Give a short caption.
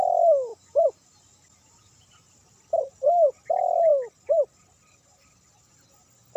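Spotted dove (tekukur) cooing.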